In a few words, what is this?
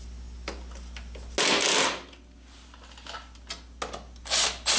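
power drill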